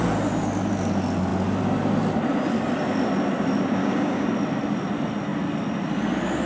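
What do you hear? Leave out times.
Fire engine driving past with its siren winding slowly up and down over the engine and road noise.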